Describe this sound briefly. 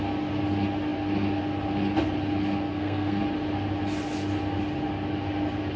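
Hoover DXOA69HC3B washing machine running through its Bathrobe cycle with a load of towels.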